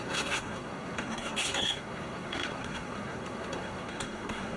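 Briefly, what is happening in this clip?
Scattered metallic clicks and short scrapes of a long-shafted driver turning the heatsink screws down onto a new Xeon CPU in a Mac Pro processor tray. A steady faint hum runs under it.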